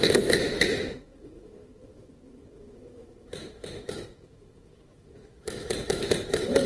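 Airsoft rifles firing: a rapid burst lasting about a second and a half at the start, three quick single shots about three and a half seconds in, and a longer rapid burst of about two seconds near the end.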